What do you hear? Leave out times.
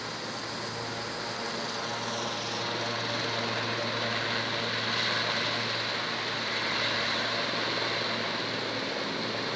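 Helicopters running on an airfield apron: a steady turbine and rotor noise with a low pulsing beat.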